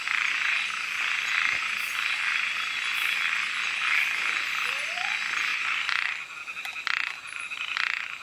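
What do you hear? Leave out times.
Many frogs calling at once in a dense, rapidly pulsing chorus.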